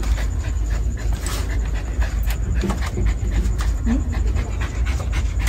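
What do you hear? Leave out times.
Siberian husky panting.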